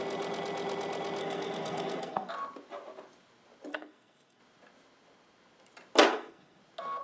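Electric sewing machine stitching a fabric hem at a fast, even rhythm, stopping about two and a half seconds in. A few handling clicks follow, then a sharp click near the end, with brief beeps after the stop and again just before the stitching resumes.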